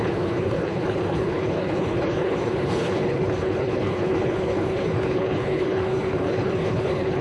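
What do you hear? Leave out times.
Isuzu NPS truck's diesel engine and road noise heard inside the cab while driving.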